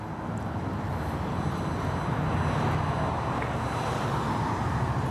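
Road traffic noise, a steady rumble and tyre hiss of passing vehicles that swells around the middle and eases toward the end.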